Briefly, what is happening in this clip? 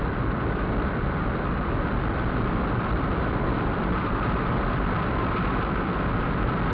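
Steady engine and tyre noise inside a moving car's cabin at highway speed.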